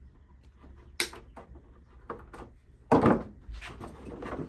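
A sharp snip about a second in as cutters cut through a zip tie on the wiring, followed by a few small clicks. From about three seconds in comes a louder rustle and scrape of the Festool CT Mini extractor's plastic top housing being shifted and lifted.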